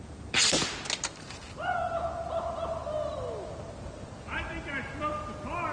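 A single sharp crack of a .357 FX Impact M3 PCP air rifle shot about half a second in, with a few smaller clicks after it, as the slug strikes the target. Then a long, held distant call that drops away, and a few shorter faint calls, like a distant voice, near the end.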